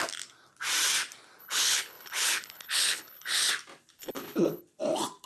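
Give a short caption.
Biting and crunching on something held at the mouth, close to the microphone.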